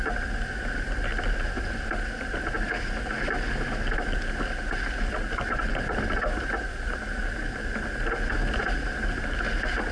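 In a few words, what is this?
off-road vehicle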